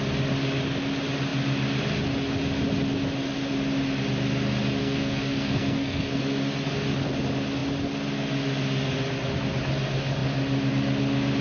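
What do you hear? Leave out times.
Riding lawn mower's engine running steadily while mowing.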